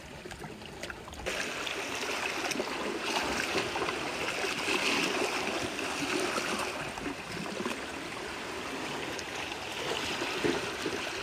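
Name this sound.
water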